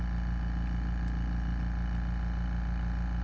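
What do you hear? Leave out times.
Fortress 1-gallon Ultra Quiet oil-free air compressor (model FT1135UQ) running steadily, its motor and pump giving an even hum.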